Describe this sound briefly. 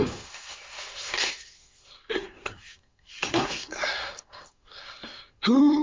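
Protein shake being made by hand: a series of clicks and knocks from the container and scoop.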